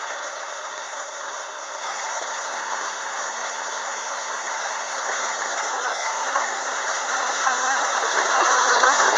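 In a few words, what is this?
river water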